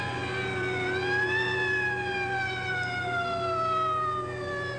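Emergency vehicle siren wailing, its pitch rising briefly about a second in and then falling slowly and steadily, over a steady low hum.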